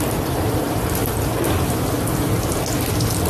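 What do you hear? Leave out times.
Paneer-and-potato kofta balls deep-frying in oil on a low flame: a quiet, steady sizzle with scattered small crackles.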